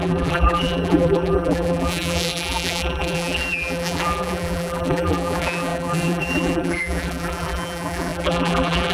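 Paris Metro MF 67 train running past on a tight curve: steady rail rumble with several short, high wheel squeals from the steel wheels on the curved track. About eight seconds in, the sound suddenly gets louder.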